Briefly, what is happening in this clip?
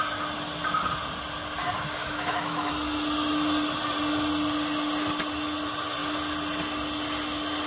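CNC wood router spindle running at a steady pitch as its bit cuts a wooden cabinet-door panel, with an even hiss of cutting noise over the tone.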